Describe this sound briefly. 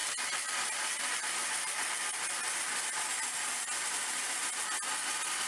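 Carbide-tipped blade on a belt-driven wood table saw, slowed to half speed, cutting through steel plate: a steady, dense, high-pitched hiss.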